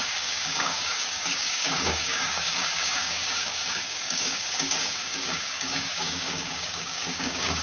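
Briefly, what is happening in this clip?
Metal spatula stirring and scraping prawns and potatoes around a metal kadai, over a steady sizzle of the masala frying down.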